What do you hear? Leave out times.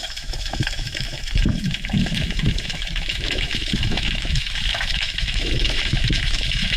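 Water sloshing and gurgling around a freediver's action camera.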